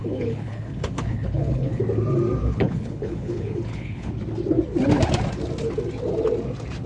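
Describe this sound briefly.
A loft full of domestic pigeons cooing continuously in a small enclosed room.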